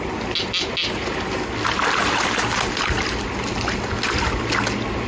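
Water sloshing and splashing around a person wading knee-deep while lifting an osprey off a branch. Three quick high-pitched sounds come about half a second in, and a few more short sharp sounds follow later.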